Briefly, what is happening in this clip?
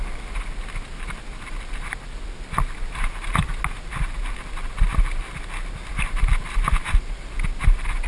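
Mountain bike ridden fast over dirt singletrack, heard through a mounted action camera: rolling tyre rumble and wind on the microphone, with frequent sharp rattles and knocks from the bike and camera mount jolting over bumps.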